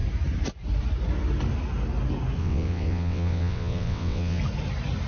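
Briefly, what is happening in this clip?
Low, steady rumble of a motorbike running, with floodwater flowing.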